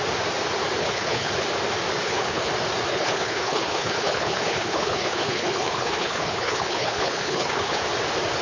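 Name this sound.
creek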